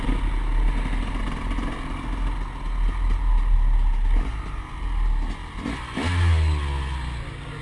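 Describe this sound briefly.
KTM 300 two-stroke enduro motorcycle engine running at low revs and idling for most of the time, heard from a helmet-mounted camera.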